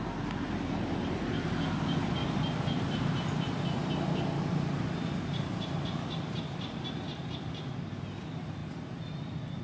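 Outdoor ambience: a steady low rumble with an insect trilling high and fast in short spells of a few seconds.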